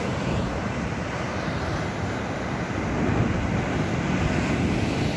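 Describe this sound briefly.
Sea surf breaking and washing over rocks at the foot of a sea cliff, a continuous rush of churning water that swells and eases as waves come in, with wind rumbling on the microphone.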